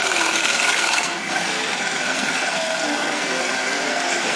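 TOPEAGLE TR-168-2 industrial double-thread side-seam shoe sewing machine running with a steady high whine. About a second in, the whine drops out and the running goes a little quieter, then comes back near the end.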